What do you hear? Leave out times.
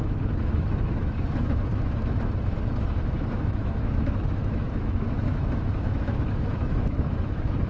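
Sailboat's engine running steadily while motoring, a low, even drone.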